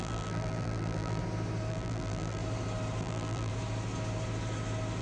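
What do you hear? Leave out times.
Tractor engine running steadily under load while pulling a working round baler, heard from the cab with the door open.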